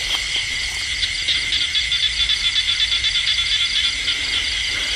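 A steady chorus of insects trilling, several high, rapidly pulsing tones layered together.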